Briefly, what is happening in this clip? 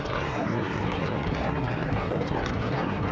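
Steady rush of wind buffeting the microphone from a moving vehicle, mixed with the vehicle's running noise, with no breaks or distinct events.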